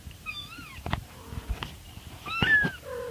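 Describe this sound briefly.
Young kittens, about four and a half weeks old, mewing.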